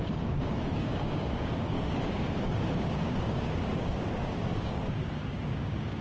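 Sea surf washing against a rocky shore, a steady rushing, with wind buffeting the microphone; it eases a little about five seconds in.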